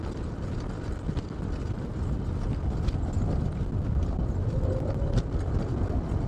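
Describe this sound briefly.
Steady rumbling wind on the microphone and road noise while moving along streets, with a few light clicks and rattles.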